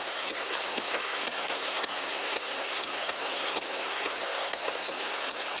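Metal spade blade on a long wooden handle digging into dry soil: irregular sharp scrapes and clicks as the blade bites and earth crumbles, several a second, over a steady high hiss.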